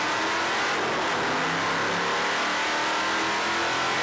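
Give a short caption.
Stock car racing engine heard from inside the car's cabin.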